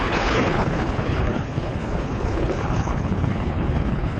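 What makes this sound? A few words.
wind noise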